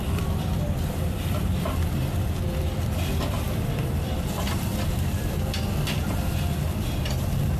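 Marinated beef galbi sizzling on the wire grate of a charcoal tabletop grill, with a few sharp clicks of metal tongs moving the meat. A steady low rumble runs underneath.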